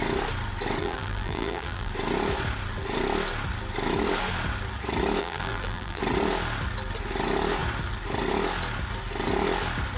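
Air-cooled single-cylinder motorcycle engine idling, its sound swelling and fading about twice a second. It is running on a newly replaced ignition coil whose spark is now strong, fitted because the engine kept dying at idle once hot.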